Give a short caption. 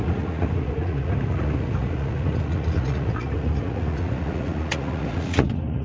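Kobelco hydraulic excavator's diesel engine running steadily, heard from inside the operator's cab as the machine works soil with its bucket.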